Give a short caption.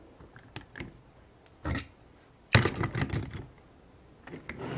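Irregular plastic clicks and clacks from handling a toy car-hauler truck: the trailer's side panel and fold-down ramp being worked and a die-cast car set on the deck.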